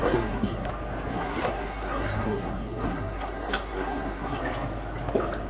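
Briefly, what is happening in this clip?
Water sloshing and splashing as people wade through waist-deep water in a flooded brick tunnel, in irregular surges.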